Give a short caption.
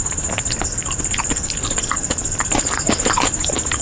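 Close-up eating sounds: wet mouth clicks and smacks of a person chewing mouthfuls of rice and curry eaten by hand, with fingers mixing food on a steel plate, over a steady high-pitched whine.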